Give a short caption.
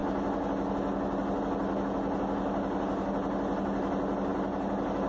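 Electrolux LF11 top-load washing machine spinning its basket.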